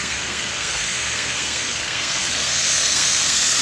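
Steady hiss of car traffic on a wet, slushy street, tyres on the wet road over a low engine rumble, growing slightly louder about halfway through.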